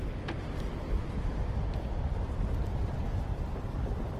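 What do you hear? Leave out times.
Wind buffeting the microphone of a handlebar camera on a fatbike riding over sand, a steady low rumble.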